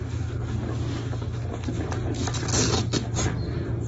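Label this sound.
puppy rustling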